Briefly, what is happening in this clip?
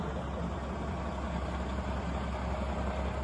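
KiHa 40 diesel railcar idling at a station stop, a steady low engine rumble.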